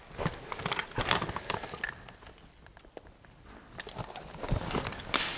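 Footsteps scraping and clicking irregularly over rocky rubble on a mine floor. They die down for a moment about halfway through, then a longer scrape comes near the end.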